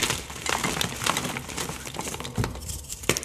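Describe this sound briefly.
Blocks of Picsil gym chalk (magnesium carbonate) crushed and crumbled in the hands: dense, irregular crunching with sharp cracks as pieces snap off, and softer crumbling as the powder is squeezed.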